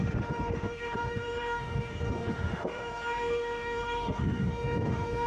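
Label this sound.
siren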